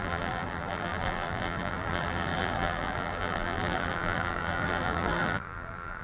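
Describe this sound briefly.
Motorcycle riding at speed, its engine running under steady wind and road noise.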